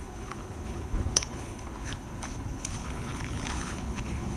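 Ratchet gun-belt buckle being released and the belt worked loose: one sharp click about a second in, a few fainter clicks, and a soft rustle of the nylon belt and holster being handled, over a steady low rumble.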